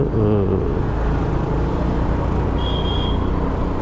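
Steady road and wind rumble with traffic engines humming while riding a scooter through city traffic. A short high-pitched beep sounds about three seconds in.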